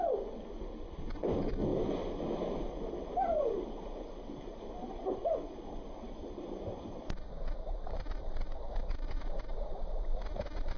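A person jumping into a canyon pool: a loud splash about one and a half seconds in, then water sloshing and splashing as he swims. A few short rising-and-falling calls sound in the background early on, and the water noise grows louder about seven and a half seconds in.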